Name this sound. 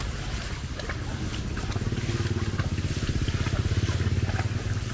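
vehicle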